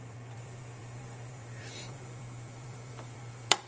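Two sharp hammer taps near the end on a 9/16 socket used as a driver, pressing a valve into the fuel casting of an AC dual-action mechanical fuel pump held in a vise. Before them, a small click and faint handling as the valve and socket are set in place.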